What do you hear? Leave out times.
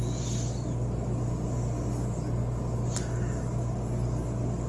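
Steady low electrical hum throughout.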